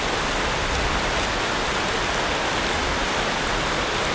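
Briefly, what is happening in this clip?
Steady rush of river water pouring over a rocky cascade.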